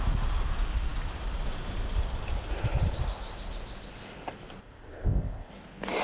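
Low rumble of wind and bicycle tyres rolling on a concrete path, dying away. About two and a half seconds in, a bird gives a quick run of about eight high chirps, and a short hiss comes near the end.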